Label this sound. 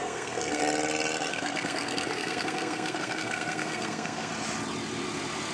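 car engine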